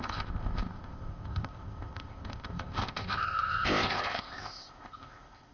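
Car cabin engine and road noise picked up by a dashcam, with scattered sharp clicks. About three seconds in comes the loudest sound, a squeal held for about a second over a burst of noise, after which the noise drops away.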